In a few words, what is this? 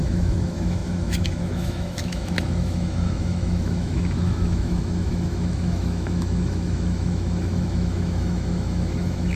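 machine hum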